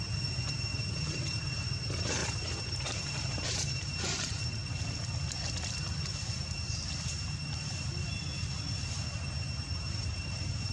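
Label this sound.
ambient noise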